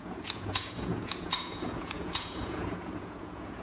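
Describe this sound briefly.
Sharp metallic clicks and clacks from a Beretta Model 1934 pistol's steel parts as the pistol is handled and its slide worked during reassembly. The clicks come one at a time.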